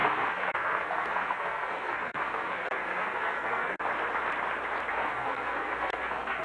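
Audience applauding, fading near the end.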